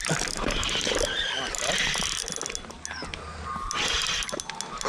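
Spinning reel clicking and ratcheting in an irregular run of clicks as a hooked trout is played in on light line.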